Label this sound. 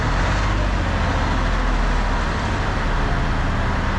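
diesel engine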